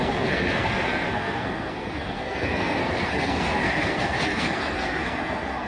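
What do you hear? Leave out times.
Container freight train rolling past, its wagon wheels rumbling and clattering on the rails.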